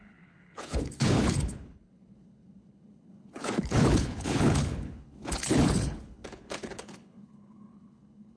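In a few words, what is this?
marching boots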